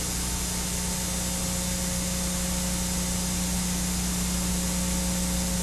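Steady electrical hum with a few constant tones over even hiss, and no other sound: the soundtrack's background noise.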